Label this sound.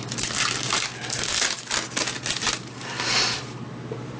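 card pack wrapper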